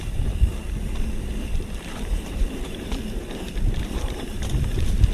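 Wind buffeting the microphone with a gusty low rumble, over irregular rattling and knocking from a mountain bike moving along a rough trail.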